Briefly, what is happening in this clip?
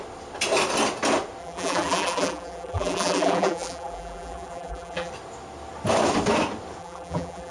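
Hands handling LCD backlight parts on a workbench: about five short rustling, clattering bursts with pauses between them.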